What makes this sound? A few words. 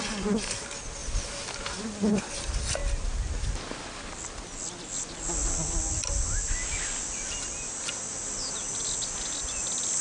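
insect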